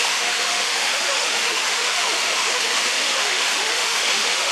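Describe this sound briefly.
Heavy rain pouring down steadily, an even hiss with no breaks.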